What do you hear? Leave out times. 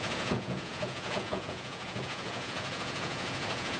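Kue-Ken rock crushing plant running.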